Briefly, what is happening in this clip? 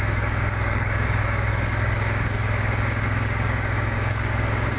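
Motorcycle engine running at a steady cruising speed, its low note holding nearly constant, under a steady rush of wind and road noise.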